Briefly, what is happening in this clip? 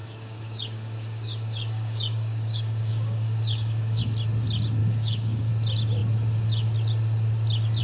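Young ospreys calling on the nest.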